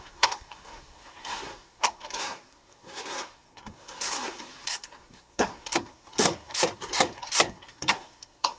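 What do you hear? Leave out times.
Ratchet wrench clicking in irregular runs, with knocks and rubbing of tools on metal and plastic, as 10 mm bolts holding a car's interior trim panel are undone.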